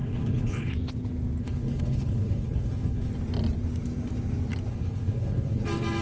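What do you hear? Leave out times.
Steady engine and road rumble heard from inside a moving vehicle.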